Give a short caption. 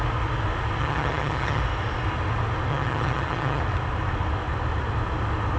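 Air Tractor 502XP's PT6A turboprop engine and propeller running steadily in flight, heard from inside the cockpit as a loud, unbroken drone with a deep rumble.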